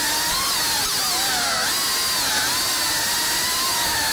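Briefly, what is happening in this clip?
Small cinewhoop FPV drone's brushless motors and ducted propellers whining loudly, the pitch constantly rising and dipping as the throttle changes.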